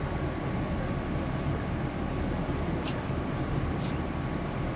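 An original PATCO rapid-transit train car running along the track, heard from the front of the car: a steady loud rumble of wheels and running gear with a faint steady whine, and two brief sharp high clicks about three and four seconds in.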